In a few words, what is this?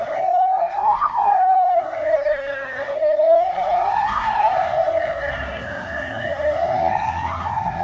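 siren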